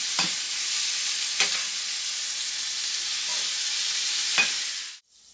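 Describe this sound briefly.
Eggs sizzling in a frying pan as they are scrambled with a metal fork, the fork clicking and scraping against the pan in irregular strokes.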